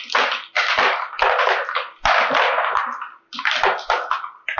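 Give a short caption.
Pomegranate rind and seeds being pulled and torn apart by hand.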